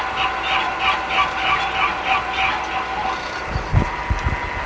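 Milling machine with an end mill plunging into a stainless steel hammer head at about 150 rpm. The cutting gives a rhythmic scraping pulse about two and a half times a second, once per turn of the cutter, over a steady motor and gear whine. The pulsing fades about three seconds in, and a few low thumps follow.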